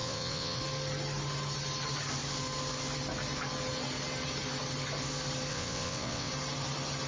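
Double-end wood cutting and milling machine running steadily: a constant motor hum with a high hiss over it, and two brief sharp clicks about three seconds in.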